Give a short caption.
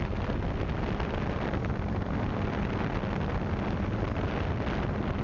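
DJI Phantom 2 quadcopter's electric motors and propellers running steadily in flight: a constant low hum, with wind noise on the microphone.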